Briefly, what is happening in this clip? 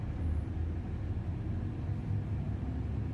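Steady low rumble heard from inside a moving city transit vehicle, with an even hiss of travel noise over it.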